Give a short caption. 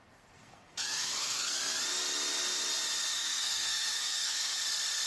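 Cordless drill boring a hole through a steel angle.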